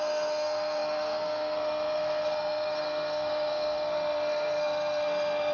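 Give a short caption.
A football TV commentator's long drawn-out '¡gooool!' cry, held on one steady note, over background noise.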